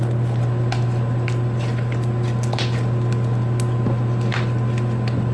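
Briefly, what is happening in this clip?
Homemade slime being stretched and squeezed between the hands, giving about seven small sharp pops and clicks, scattered at uneven intervals.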